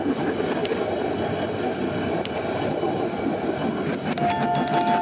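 Train running along the track, heard from the front cab as a steady, loud rumble. Near the end a brief two-note ringing chime sounds over it.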